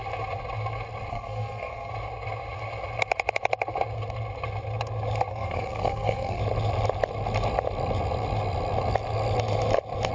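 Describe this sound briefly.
Road bike ridden on a steep dirt and gravel road.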